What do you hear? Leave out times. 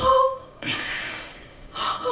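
A woman gasping in shock and sobbing.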